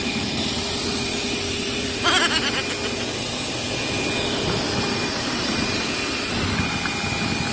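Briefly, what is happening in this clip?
A portable wet/dry vacuum cleaner's motor running steadily with a loud rush of air and a constant whine.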